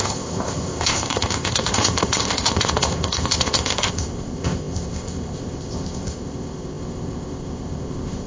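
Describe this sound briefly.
Computer keyboard typing.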